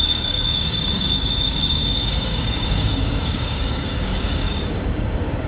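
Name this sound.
air rifle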